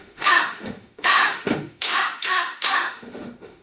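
A step team's hand claps and foot stomps on a wooden floor, sharp strikes in an uneven rhythm, about seven in four seconds.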